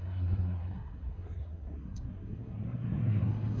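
Inside a moving car's cabin: steady low engine and road rumble, with a steady hum joining about halfway and the noise growing a little louder near the end.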